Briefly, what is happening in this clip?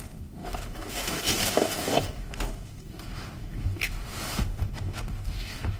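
Book being handled and its pages turned: irregular papery rustles and swishes with small taps and knocks.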